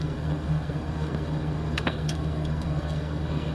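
Someone chewing a fresh strawberry, with a few sharp wet mouth clicks about one and a half seconds in, over a steady low hum.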